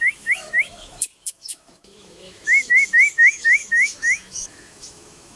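Indian ringneck parakeet giving short, quick rising chirps: three in a row, then after a brief pause a run of seven.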